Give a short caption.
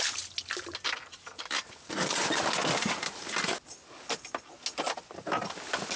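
Irregular rustling, clicks and knocks of ice-fishing gear being handled.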